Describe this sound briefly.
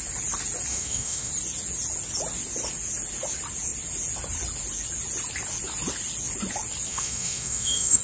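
A steady, high-pitched insect chorus.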